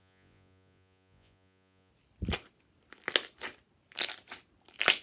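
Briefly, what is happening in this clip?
Glossy slime being stretched, folded and pressed by hand, making irregular wet clicks and pops.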